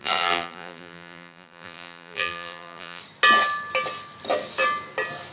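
A metal spoon knocking and scraping against a metal cooking pot as crushed vermicelli is stirred into hot ghee to fry. The pot rings with each stroke, several strokes about a second apart, after a short burst of noise just after the start.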